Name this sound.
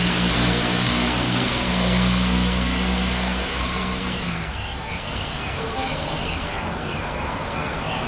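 engine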